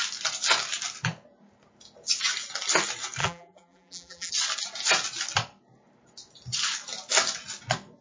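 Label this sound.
foil wrapper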